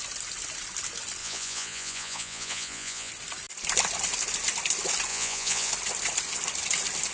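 A small waterfall's thin stream splashing into a shallow rock pool: a steady hiss of falling water with fine patter. It dips briefly just before the middle, then returns louder.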